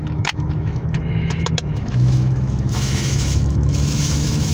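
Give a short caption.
Car engine running with a steady low hum heard from inside the cabin.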